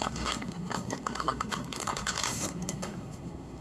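Foil wrapper of a Pokémon trading-card booster pack crinkling and crackling in the hands as it is opened. A fast run of crackles that thins out after about two and a half seconds.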